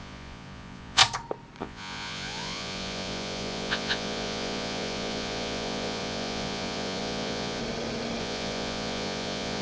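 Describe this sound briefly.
JVC JDE2042M10-1 2.5-inch hard drive (1992, 3400 rpm) spinning down with a faint falling whine.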